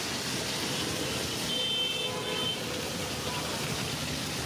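Fish deep-frying in a wide, shallow pan of hot oil, sizzling steadily over a steady low rumble, with a brief high tone about two seconds in.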